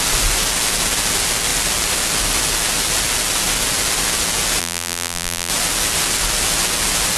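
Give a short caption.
Steady static hiss, strongest in the high frequencies.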